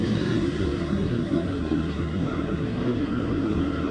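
A motorcycle's engine running at a steady cruising speed, with road and wind noise, an even drone with no change in pitch.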